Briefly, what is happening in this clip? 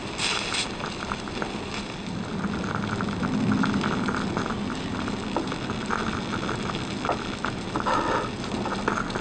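Broth simmering in a miniature copper hotpot, a steady soft sizzle and bubble. Now and then come light clicks of tiny chopsticks against the pot and bowl as food is lifted out.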